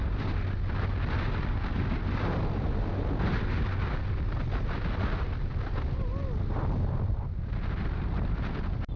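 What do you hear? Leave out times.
Wind buffeting a helmet-mounted microphone on a motorcycle moving at highway speed, over the low noise of the engine and tyres.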